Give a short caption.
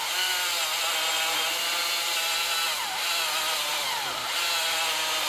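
Ego CSX5000 cordless electric chainsaw, set to its highest speed, cutting into a large log.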